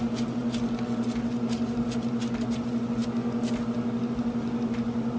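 A steady low hum, with scattered light clicks and squishes of plastic-gloved hands patting ground beef into a patty.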